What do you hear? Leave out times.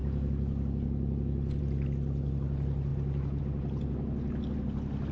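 Motorboat engine running steadily: a constant low hum with no change in pitch.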